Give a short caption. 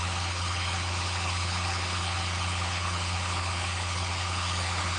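Isuzu Giga FVZ truck's six-cylinder diesel idling steadily with a deep, even hum, running again after a weak battery kept it from starting.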